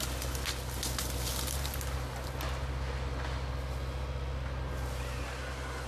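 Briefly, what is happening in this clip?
Forestry tractor's diesel engine running steadily under load.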